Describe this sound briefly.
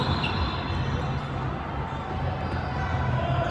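Basketball bouncing on a gym floor during game play, with short high squeaks over a steady background of court noise.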